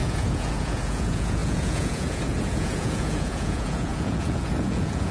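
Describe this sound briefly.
Riding noise from a motor scooter on the road: wind buffeting the microphone over a steady engine and tyre rumble.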